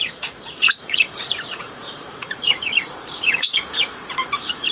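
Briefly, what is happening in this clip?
Budgerigar calling in short, sharp chirps and squawks.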